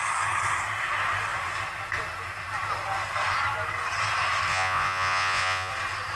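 Ski-racing broadcast sound heard through a television speaker. A loud burst of noise at the start fades over about two seconds into the uneven hiss and scrape of slalom skis on snow, with faint voices underneath.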